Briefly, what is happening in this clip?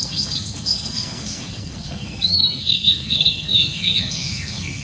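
Male blue-and-white flycatcher singing.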